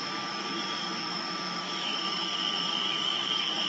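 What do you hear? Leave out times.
Steady high-pitched chorus of calling insects or frogs, holding two unbroken tones.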